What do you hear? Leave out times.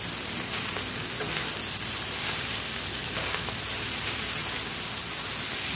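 Noodles and vegetables sizzling steadily in a non-stick pan on a high flame while being tossed and stirred with a utensil, with a few light scrapes against the pan.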